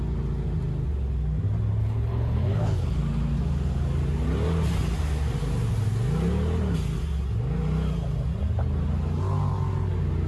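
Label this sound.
UTV engine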